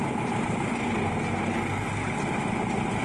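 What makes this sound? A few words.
wood chipper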